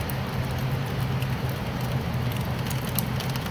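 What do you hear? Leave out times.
Steady rain falling, with many small, sharp drop ticks over an even hiss and a low, steady hum underneath.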